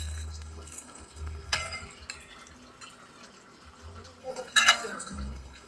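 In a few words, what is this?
cutlery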